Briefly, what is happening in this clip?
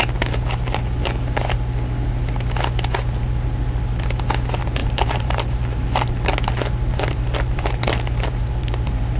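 3x3 Rubik's Cube being solved by hand: its plastic layers turned in quick, irregular runs of clicks and clacks. A steady low hum runs underneath.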